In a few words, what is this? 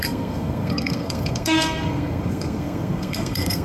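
outdoor ambience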